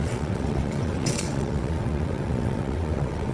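Light cotton fabric rustling faintly as it is folded and handled by hand, with one brief, slightly louder rustle about a second in, over a steady low room hum.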